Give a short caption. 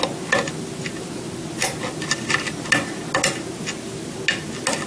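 Lock pick clicking and tapping against the pins inside a brass five-pin tumbler lock cylinder under a tension wrench: small, sharp metallic clicks at irregular intervals, in clusters, as the pins are lifted and set one by one.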